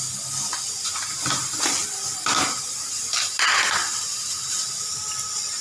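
Four sharp knocks and clinks of kitchenware; the loudest two come about two and a half and three and a half seconds in.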